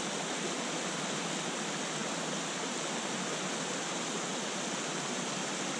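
Steady rush of a small waterfall pouring into a plunge pool on a steep mountain stream, with water running over rocks close by.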